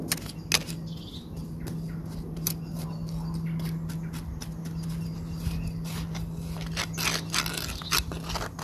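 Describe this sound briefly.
Small hand trowel scraping and tapping in garden soil, a long run of short scrapes and clicks.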